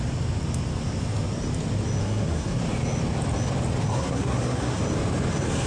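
Steady low rumble of outdoor background noise, with a faint high chirp repeating about twice a second through the middle and a few light clicks.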